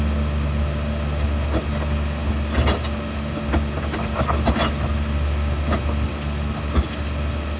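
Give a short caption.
Metal hand tools clicking and knocking against the metal parts of a Harken roller-furling drum.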